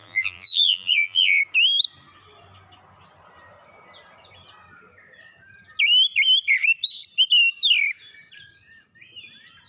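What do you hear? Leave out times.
Oriental magpie-robin (kacer) singing.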